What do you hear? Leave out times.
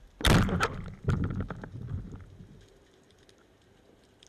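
Underwater sound picked up by a camera on a speargun.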